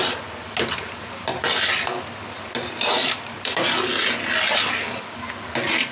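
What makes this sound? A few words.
ladle stirring pot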